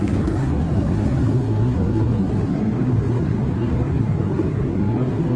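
Loud, steady rumble inside a Boeing 787 airliner's cabin as it rolls along the runway on arrival: engine and rolling noise heard through the fuselage.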